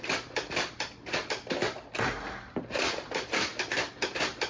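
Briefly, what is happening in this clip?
Dart Zone Max Tomcat foam dart blaster being slam-fired.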